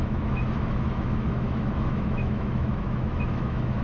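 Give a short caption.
MAN TGX truck's diesel engine holding a steady cruise, heard from inside the cab as an even low drone mixed with tyre and road noise.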